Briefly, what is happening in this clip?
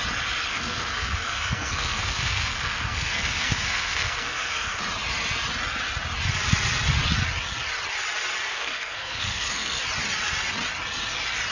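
Hose-fed gas soldering torch hissing steadily as its flame heats a radiator's tank-to-header seam for soft soldering.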